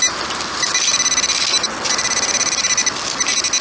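Metal detector target tone: a high, rapidly pulsing buzz that sounds in stretches with brief breaks as the detector sits over a buried coin, which the detectorist takes for a quarter.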